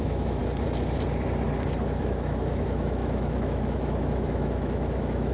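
Freightliner semi truck's diesel engine running steadily, heard inside the cab as an even low drone with road noise.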